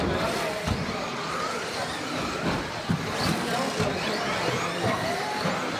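Electric 1/10 four-wheel-drive off-road RC buggies racing on a carpet track: motor whines rising and falling with the throttle, with several sharp knocks.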